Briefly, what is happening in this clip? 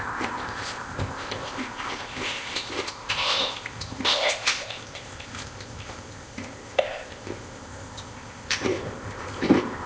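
Close-up chewing of tortilla chips loaded with hot crab dip: crunching mixed with soft, wet mouth sounds, with a handful of sharper crunches spread through.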